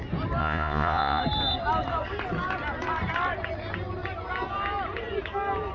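Football spectators shouting and cheering over one another during a play, many voices at once, over a low outdoor rumble. A brief high whistle sounds about a second in.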